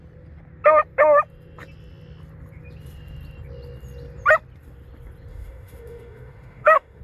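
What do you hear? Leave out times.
Beagle barking on a scent trail.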